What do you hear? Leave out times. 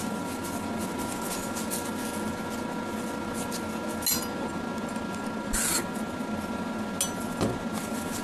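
Scattered faint knocks and clinks of welded steel parts, a leaf spring and a steel pipe, being handled on a wooden deck.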